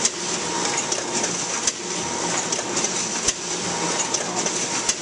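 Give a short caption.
Duplo 1060 twin-tower paper collator running, feeding sheets out onto its stacking tray: a steady mechanical whir with regular sharp clicks and now and then a short run of high chirps.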